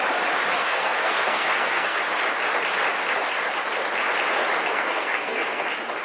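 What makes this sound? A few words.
applause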